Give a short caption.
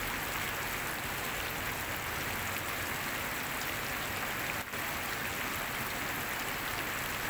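Heavy rain pouring steadily, splashing onto standing water on the ground.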